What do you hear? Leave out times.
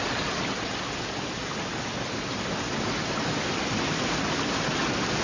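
Whitewater rapids rushing over rocks.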